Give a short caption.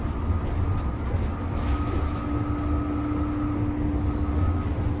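Dennis Trident double-decker bus with its Cummins ISCe engine, heard from inside the lower deck while under way. There is a steady deep rumble, with a whine from the axles that drifts slowly in pitch with road speed.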